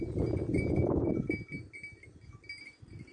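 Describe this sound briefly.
A neck bell on grazing livestock clinking irregularly in short, light rings.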